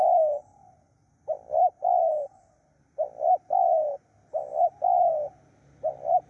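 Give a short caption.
Spotted dove cooing.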